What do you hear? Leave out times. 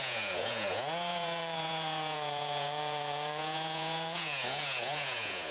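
Two-stroke chainsaw bucking logs into firewood rounds. The engine holds a steady pitch through each cut, with the throttle blipped up and down between cuts, about five cuts in all.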